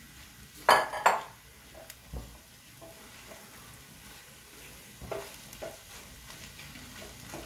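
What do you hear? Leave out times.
Chopped yam flower being tipped into a pan of hot masala and stirred with a wooden spatula: a faint steady sizzle under scattered scrapes and knocks against the pan.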